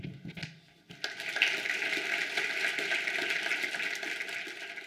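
Audience applauding, starting about a second in and fading out near the end.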